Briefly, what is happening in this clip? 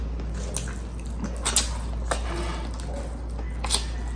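Close-up eating sounds: chewing, lip smacks and sharp mouth clicks as chicken is eaten by hand, scattered irregularly over a steady low hum.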